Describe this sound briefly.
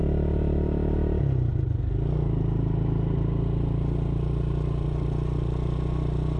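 Motorcycle engine running steadily while riding.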